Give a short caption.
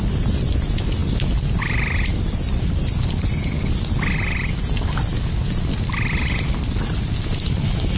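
A frog calling in the marsh.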